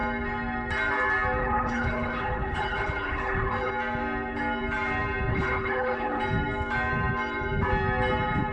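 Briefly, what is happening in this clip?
Full peal of four swinging church bells ringing together, their strikes overlapping in a continuous, unbroken clangour.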